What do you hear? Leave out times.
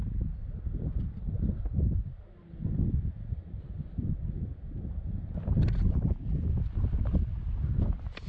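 Wind buffeting the camera's microphone: a gusty low rumble that swells and drops throughout.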